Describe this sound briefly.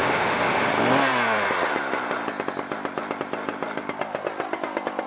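Husqvarna 372XP two-stroke chainsaw running at high speed.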